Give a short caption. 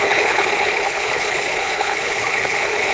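HO scale model steam locomotive and train running on the track.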